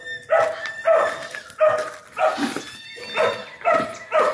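A dog barking repeatedly, about eight short barks roughly half a second apart.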